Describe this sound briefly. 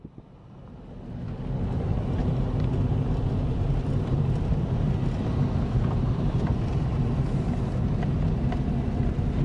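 Steady low rumble of a car driving along a dirt field track, engine and road noise heard from inside the cabin.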